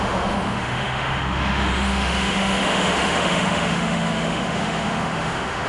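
Road traffic: a steady hum of vehicle engines running, with a low drone that shifts in pitch as vehicles pass.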